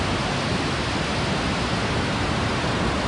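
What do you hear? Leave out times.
SpaceX Starship SN8's three Raptor engines firing through liftoff and climb.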